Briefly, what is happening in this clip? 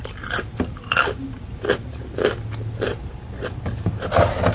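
A person chewing and biting crunchy toasted multigrain bread, with irregular crunches and chewing clicks throughout.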